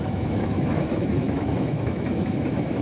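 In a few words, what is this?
train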